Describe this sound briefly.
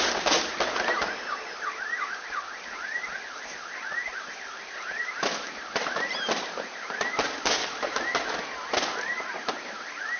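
Aerial fireworks bursting.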